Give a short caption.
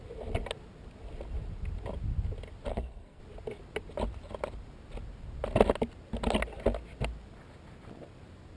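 Irregular muffled knocks, taps and scraping against an action camera's housing as it is handled and turned on the helmet. A few louder bumps stand out, and a faint low rumble comes and goes.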